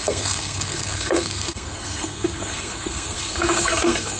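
Food sizzling in a frying pan as it is stirred, with a few sharp scrapes and taps of a spatula through ketchup-coated rice and vegetables, the loudest about a second in. Then a quick run of clicks near the end as chopsticks scramble beaten egg against the pan.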